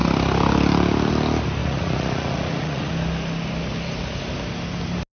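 Airbus A319 airliner climbing out after takeoff: steady low jet engine noise that slowly fades, cut off abruptly about five seconds in.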